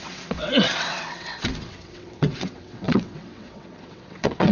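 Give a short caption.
Scattered knocks, clunks and rattles as gear is handled in and around a pickup truck's bed, with a storage lid being lifted.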